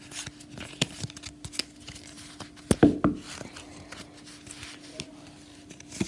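Pokémon card booster pack being torn open and its cards handled: quiet scattered crinkles and ticks of the foil wrapper, with a couple of sharper crackles about two and a half seconds in and near the end.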